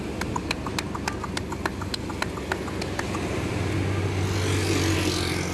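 Wooden pigeon crate clicking and knocking as it is handled, a quick irregular run of sharp clicks lasting a few seconds. Then a low rumble with hiss swells and fades about three and a half to five and a half seconds in, a vehicle going by on the road.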